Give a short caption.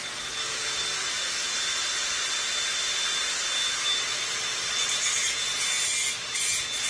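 Hand-held electric power tool cleaning off the inside of frame pieces.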